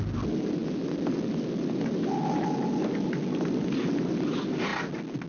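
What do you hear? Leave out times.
Deep, steady underwater rumble of a submarine underway, with a faint regular propeller beat.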